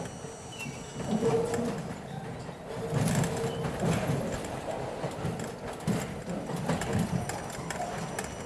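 R42 subway car rolling over switches and rail joints: its wheels clunk at irregular intervals over a steady low rumble.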